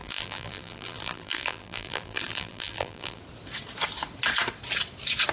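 A deck of Sibilla oracle cards being shuffled by hand: irregular quick card slaps and flicks as bunches of cards are passed from hand to hand.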